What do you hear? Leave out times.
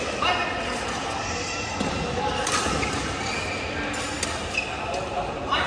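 Badminton racket strikes on a shuttlecock during a doubles rally in a large indoor hall.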